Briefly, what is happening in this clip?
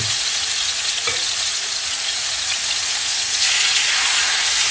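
Chicken thighs sizzling skin side down in hot olive oil in a frying pan, a steady hiss. It swells louder a few times as more thighs are laid into the oil.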